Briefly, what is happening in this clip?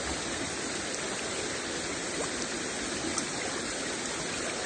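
Shallow river water flowing and rippling over stones close by: a steady rush of moving water.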